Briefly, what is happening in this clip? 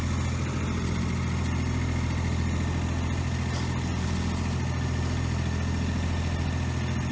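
Boat engine running steadily, a deep even drone, as the boat motors slowly over the water.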